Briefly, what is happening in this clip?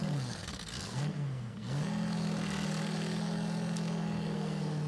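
Engines of mud-covered off-road 4x4 trucks running and revving as they crawl through deep mud, heard in several cut-together shots at different loudness.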